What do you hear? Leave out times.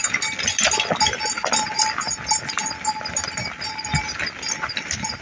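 A herd of goats and sheep moving about, with bells clinking and a few short bleats.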